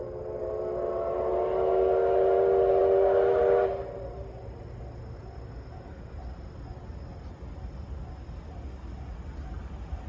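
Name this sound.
steam whistle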